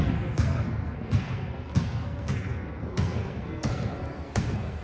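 A basketball dribbled on a hardwood gym floor, bouncing at a steady pace of about three bounces every two seconds, with voices in the gym behind it.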